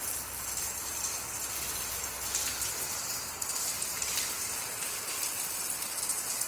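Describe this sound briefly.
Steady rain falling on palm fronds and the ground: an even hiss with many small drop ticks.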